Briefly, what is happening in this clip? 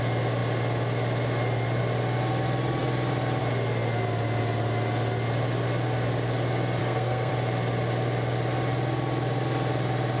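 Deutz D 13006 tractor's air-cooled six-cylinder diesel engine running steadily under load, heard from inside the cab.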